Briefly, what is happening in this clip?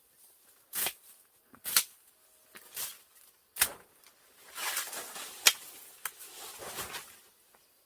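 A machete chopping into a banana plant's soft trunk.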